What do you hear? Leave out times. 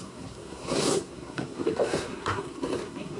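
Close-up chewing of crunchy Sour Patch Kids cereal: faint, irregular crunches, a few louder bites early on.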